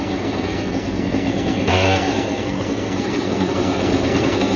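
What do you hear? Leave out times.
Gas chainsaw running and cutting at the crown of a palm tree, its engine revving up and down again and again as the throttle is worked and the chain bites.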